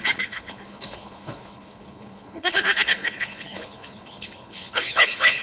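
A person slurping instant ramen noodles in three quick bouts, at the start, about 2.5 s in and about 4.5 s in, each a rapid run of squeaky, rising-and-falling sucking sounds.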